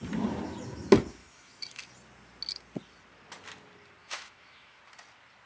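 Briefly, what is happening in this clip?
Someone rummaging through a box of small things.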